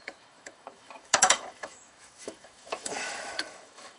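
Metal clicks and rattles from a steel brake hard line being handled and worked into place against the suspension, with a sharp cluster of clicks about one and a half seconds in and a short scraping rub about three seconds in.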